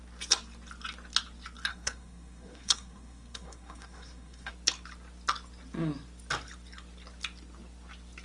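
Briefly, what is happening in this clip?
Close-miked eating sounds: a cooked shellfish shell being snipped with kitchen shears and picked apart by hand to get the meat out, with chewing.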